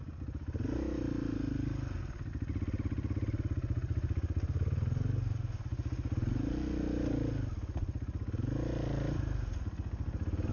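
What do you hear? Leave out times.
KTM 500 EXC single-cylinder four-stroke enduro bike engine on a slow technical trail ride.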